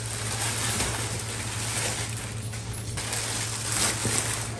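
Plastic packaging crinkling and rustling, with irregular scrapes and knocks, as stroller parts are unwrapped and pulled out of a cardboard box.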